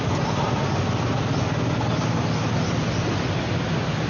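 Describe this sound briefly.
Steady outdoor background noise: a constant low hum and hiss, with a few faint high chirps.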